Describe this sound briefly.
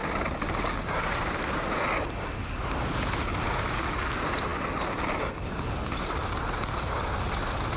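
Wind rushing over a helmet-camera microphone while a hardtail mountain bike's tyres roll fast over dirt and loose gravel, with frequent clatters and knocks from the bike over rough ground.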